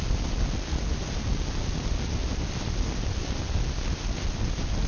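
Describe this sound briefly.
Steady low rumble of road and wind noise inside a car cruising at highway speed.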